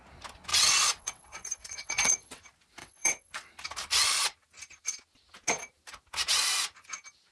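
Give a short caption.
Scattered metallic clinks of loosened cylinder-head bolts and tools being handled.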